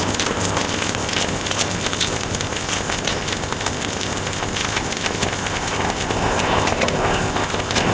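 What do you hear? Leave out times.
Campfire crackling faintly, with irregular snaps and pops over a low hiss.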